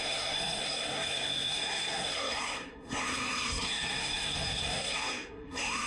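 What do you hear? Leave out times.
Powered belt file running and sanding a metal bracket clamped in a vise, a steady grinding with a wavering pitch.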